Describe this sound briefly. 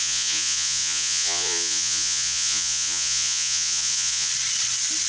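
Paneer bhurji of onion, capsicum, tomato and crumbled paneer sizzling steadily on high flame in a nonstick pan, stirred and scraped around with a spatula.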